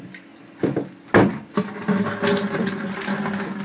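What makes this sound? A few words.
pouring water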